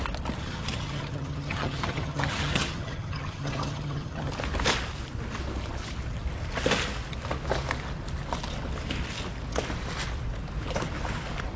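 Lagoon water lapping and slapping irregularly against moored gondolas and the stone quay, over a steady low rumble.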